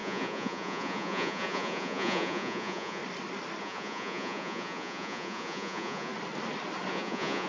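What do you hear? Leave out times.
Steady rushing of strong wind and choppy sea.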